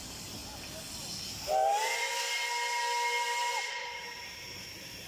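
P36-class steam locomotive's whistle sounding one blast of about two seconds, several tones at once, rising briefly at the start and then held steady before cutting off. It comes about one and a half seconds in, against a steady hiss of steam that carries on after it.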